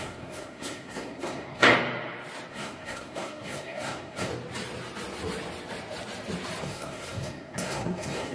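A hand brush scrubbing stripper-softened old paint off a wooden antique vanity, in quick back-and-forth strokes about three a second, with one sharp knock about one and a half seconds in. The paint is coming away where the stripper was put on.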